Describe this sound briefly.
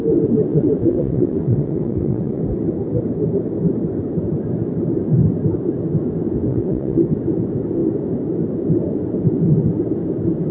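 Mountain stream in muddy flood, its brown floodwater rushing in a steady, low, unbroken noise.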